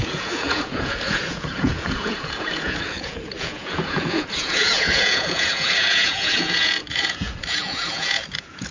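A spinning reel being cranked under the load of a hooked fish, mixed with knocking and rubbing handling noise and a rush of wind and sea water on the microphone. A louder hiss builds up about halfway through and then fades.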